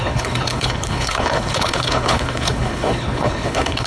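Plastic wiring-harness connectors and the loose door panel of a pickup truck rattling and clicking as they are handled, a run of small irregular clicks with one sharper click a little under two seconds in.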